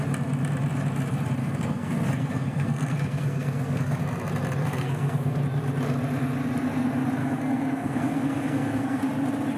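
Engine of a ride-on miniature railway locomotive running steadily as it pulls a train of passenger cars past, its pitch rising a little about halfway through.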